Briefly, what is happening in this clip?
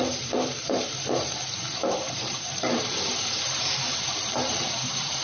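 Sliced onions, green chillies and garlic sizzling as they fry in oil in an aluminium pot, stirred with a slotted metal spatula.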